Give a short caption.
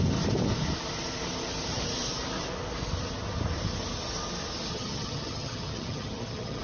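Volvo VNL 860 semi-truck running at idle.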